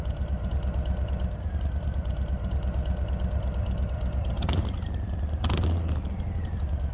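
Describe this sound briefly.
Harley-Davidson Softail Standard's Milwaukee-Eight V-twin running loud through MCJ silencers, fitted with a Screamin' Eagle high-flow air filter (a stage 1 setup), while the bike is ridden. The deep exhaust pulse rises and falls in pitch with throttle and gear changes.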